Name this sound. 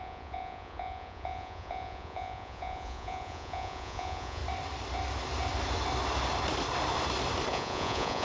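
train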